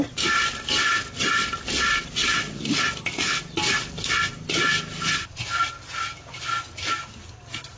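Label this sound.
wok stirring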